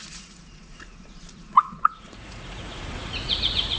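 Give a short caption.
Wild turkey calling: short runs of high notes.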